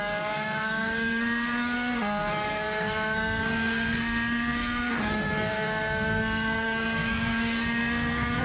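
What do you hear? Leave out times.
A 50cc two-stroke race bike engine (Derbi 50 with a Bidalot cylinder) heard from on board at full throttle: its pitch climbs through each gear and drops sharply at three quickshifted upshifts.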